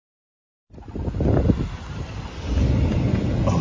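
Silence for about the first second, then the low rumble of a pickup truck driving along a rough dirt track, heard from inside the cab.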